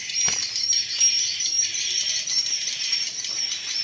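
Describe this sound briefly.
Steady, high-pitched chorus of insects in tropical vegetation, shimmering without a break.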